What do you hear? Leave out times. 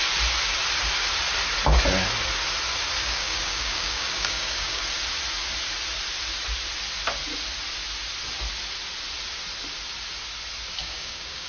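Water hitting a very hot non-stick frying pan of caramelized gummy candy, hissing and boiling violently; the hiss starts suddenly and slowly dies down as the pan cools toward boiling point.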